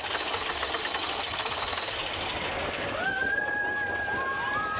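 Mine-train roller coaster cars rattling and clattering along the track, heard from a seat on the moving train. About three seconds in, a long high held tone sets in, and a couple more join it near the end.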